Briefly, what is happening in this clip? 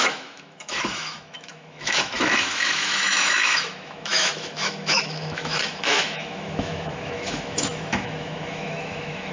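Handheld power tool working on the car's sheet-metal body.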